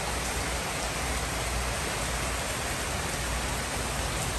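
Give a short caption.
Steady rain falling on trees and roofs, an even hiss.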